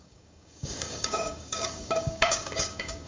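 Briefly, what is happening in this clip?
Metal tongs clinking and scraping against a skillet as pasta is slid out into a ceramic bowl.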